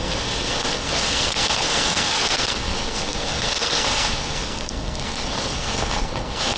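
Tall grass rustling and tearing as clumps are pulled up by the roots, in several bursts, with a sharp snap about a second in and another near the end.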